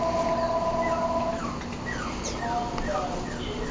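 A small dog, a Yorkshire terrier, whining: a long steady high whine, then a series of short falling whimpers and squeaks.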